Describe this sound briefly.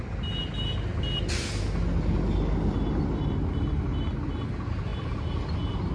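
Diesel tractor engine running as it hauls a loaded trolley, with road traffic and a truck passing.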